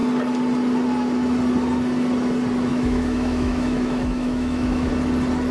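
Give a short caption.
Atlas 260LC tree-care excavator running with a steady, even machine drone and a constant hum.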